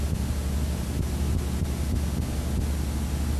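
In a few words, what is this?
electrical hum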